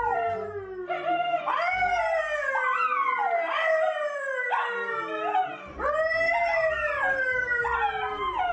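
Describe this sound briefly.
A yellow Labrador retriever and a brown poodle howling together, with a man howling along.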